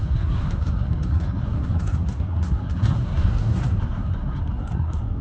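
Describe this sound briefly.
Bus engine and road noise heard from inside the cabin, with interior fittings rattling now and then.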